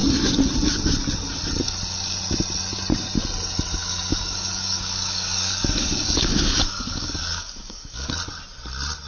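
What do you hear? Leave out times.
Off-road 4x4's engine running steadily at low revs while the vehicle works over a muddy slope.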